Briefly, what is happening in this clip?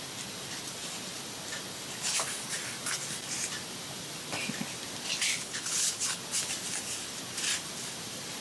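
Hands handling and smoothing a sheet of decorative paper: intermittent short rustles and rubbing strokes as it is laid and pressed down onto a journal page.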